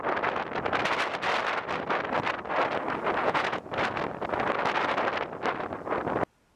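Sea breeze blowing across a camera microphone on a beach: loud, gusty wind noise that drowns out everything else. It cuts off suddenly about a second before the end.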